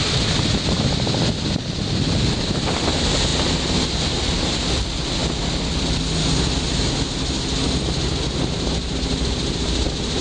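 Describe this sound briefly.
Robinson R44 helicopter in flight, heard from inside the cockpit: the steady drone of its six-cylinder piston engine and rotor, with wind rushing over the microphone.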